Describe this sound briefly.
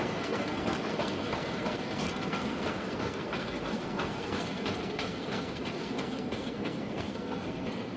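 Freight cars of a narrow-gauge steam train rolling past, wheels clicking over the rail joints.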